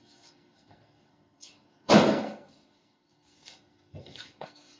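Styrofoam packing end caps being pulled off a boxed DJ controller and handled: one loud thump about two seconds in, then a few lighter knocks, scrapes and rustles of foam and plastic bag.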